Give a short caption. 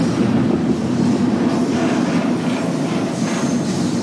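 Cars of a BNSF intermodal freight train rolling past: a steady loud rumble of steel wheels on rail.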